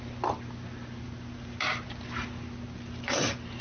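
Serving spoon scooping green bean casserole out of a glass baking dish into a plastic bowl: three brief soft clicks and scrapes, one about a second in and one near the end. A faint steady low hum runs underneath.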